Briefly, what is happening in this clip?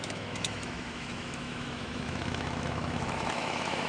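Car engine idling, heard from inside the cabin.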